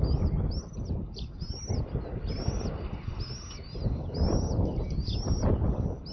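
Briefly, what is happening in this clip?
Birds chirping.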